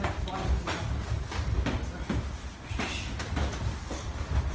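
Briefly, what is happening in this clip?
Full-contact karate sparring: irregular, rapid thuds and slaps of punches and kicks landing on bodies, with bare feet striking and shuffling on the floor, over a heavy, uneven low rumble.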